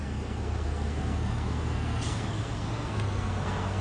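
A steady low mechanical hum under an even wash of outdoor noise, with a brief hiss about two seconds in.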